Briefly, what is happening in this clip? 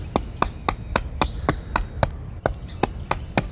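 Small carving axe chopping a cherry wood spoon blank on a chopping block.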